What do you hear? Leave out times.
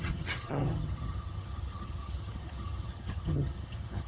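Handling noise as a camera is picked up and moved.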